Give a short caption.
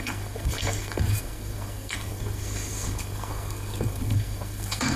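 Close-up eating sounds: fingers mixing and scooping rice on a steel plate and tearing potato paratha, with wet chewing and lip smacks.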